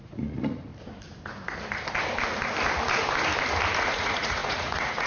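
Audience applauding in a hall, starting about a second in after a short lull and going on steadily.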